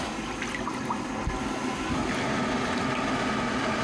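Wooden paddle stirring a sugar-and-water slurry in a copper candy kettle, the liquid sloshing and swishing steadily over a low, even hum. A dull thump comes about one and a half seconds in.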